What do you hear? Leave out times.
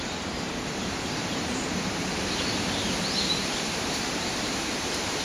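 Several wild birds chirping and calling now and then, short high notes scattered over a steady rushing noise that is the loudest thing throughout.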